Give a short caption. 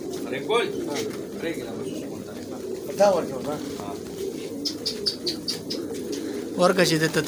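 A large flock of domestic pigeons cooing steadily in a loft.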